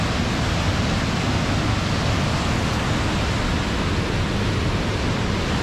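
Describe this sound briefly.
Avalanche Creek's whitewater rushing through a narrow rock gorge: a loud, steady roar of water.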